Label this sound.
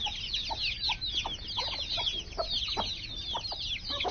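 chicks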